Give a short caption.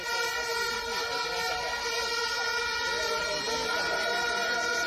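Demonstration crowd: many voices under a steady, sustained horn-like tone that holds throughout.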